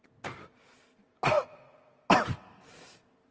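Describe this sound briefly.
A man's wordless, strained vocal outbursts: five short harsh bursts, each falling steeply in pitch.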